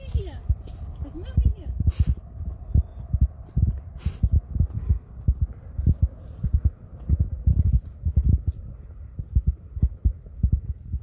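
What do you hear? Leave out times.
Irregular low thumps and rumbling on the camera microphone while it is carried at a walk, from handling, footfalls and wind.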